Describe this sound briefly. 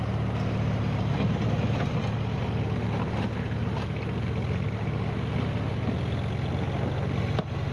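Mahindra compact tractor's diesel engine running steadily while its front loader scoops and dumps dirt.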